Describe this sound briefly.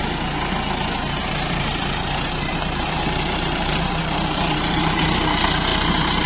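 Sonalika tractor's diesel engine running steadily under load while towing a mud-laden trolley over rough ground, with a few brief knocks.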